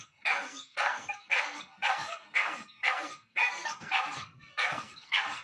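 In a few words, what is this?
dog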